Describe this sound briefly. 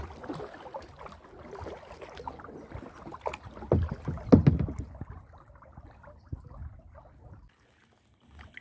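Kayak paddling on a calm river: uneven splashing and dripping of paddle strokes in the water.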